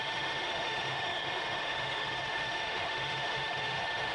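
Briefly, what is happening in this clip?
Paulimot PM4000 metal lathe turning a workpiece, running steadily with a high, even whine over the machine noise.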